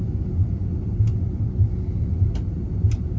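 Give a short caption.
Cabin noise inside an Airbus A330-300 as it lands.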